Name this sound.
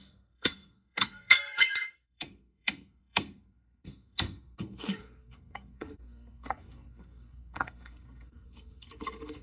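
power tool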